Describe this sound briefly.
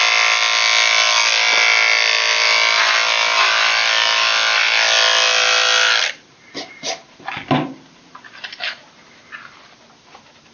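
Corded electric pet clippers running with a steady motor hum as they shave a small dog's coat.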